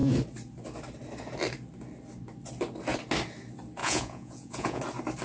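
Hands handling and opening the packaging of a diamond-painting kit: a short low sound right at the start, then scattered sharp crackles and snaps, loudest about three and three and a half seconds in.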